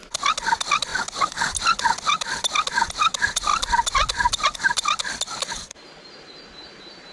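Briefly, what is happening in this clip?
Bow drill in use: a wooden spindle spun back and forth in the notch of a wooden fireboard, squeaking rhythmically with each stroke of the bow as the friction builds heat for an ember.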